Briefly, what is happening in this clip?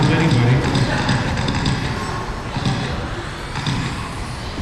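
Electric 1/10-scale 2WD RC buggies racing on an indoor carpet track: a steady bed of motor whine and tyre noise in a large hall.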